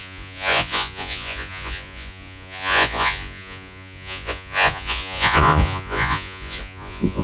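Small craft scissors snipping paper as a little stamp piece is trimmed down: several short, quiet cuts spread through, the loudest a little before five and a half seconds in.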